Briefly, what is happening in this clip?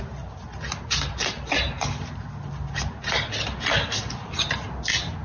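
Tarot cards being handled.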